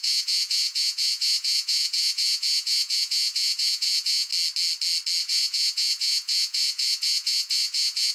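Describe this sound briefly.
Insect chirring.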